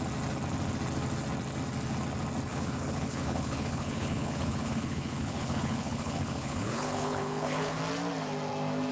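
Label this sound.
race car engine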